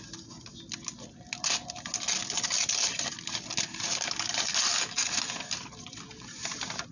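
Christmas gift-wrapping paper being torn and peeled off a small cardboard box: a quick run of rips and crinkles, busiest from about two to five seconds in.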